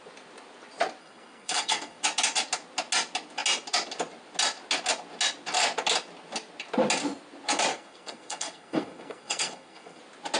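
Rapid, irregular clicks and taps of hands working a cable and its fittings into the bottom of an open electrical breaker panel, starting about one and a half seconds in and coming in clusters until near the end.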